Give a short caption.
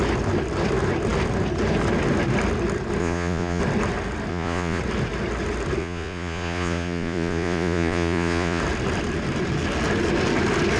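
Track bicycles racing on a velodrome: a steady rush of wind and tyre rumble.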